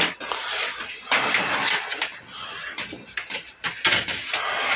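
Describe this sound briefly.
Handling noise from a metal box fan being turned and moved about: irregular clicks, knocks and light rattles of its housing and grill. The fan is not running.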